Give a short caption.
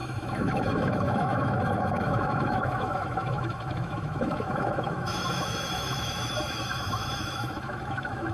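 Scuba diver breathing underwater through an open-circuit regulator.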